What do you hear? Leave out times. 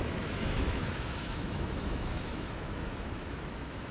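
Ocean surf breaking and washing over rocks, with wind on the microphone.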